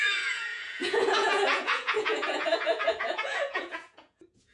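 A woman laughing loudly in rapid pulses for about four seconds, then trailing off.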